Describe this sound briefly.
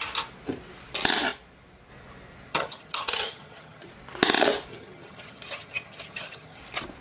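A metal 5.25-inch drive bracket and its mounting screws being handled: scattered light metal clicks and clinks.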